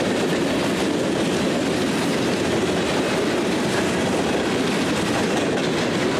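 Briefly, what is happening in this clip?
Freight train of covered hopper cars rolling past close by: a loud, steady rumble of steel wheels on the rails.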